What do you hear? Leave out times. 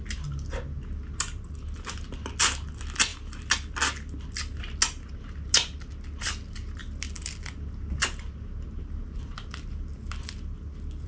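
Close-miked chewing and crunching of food.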